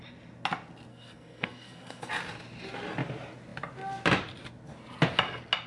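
A kitchen knife cutting through a pan of brownies, knocking and clinking against the bottom and rim of a glass baking dish in a series of sharp taps with some scraping between them. The loudest knock comes about three and a half seconds in, just after a brief ringing clink.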